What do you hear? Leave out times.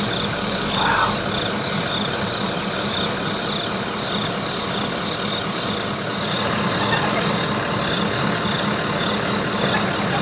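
Steady hum of an idling vehicle engine.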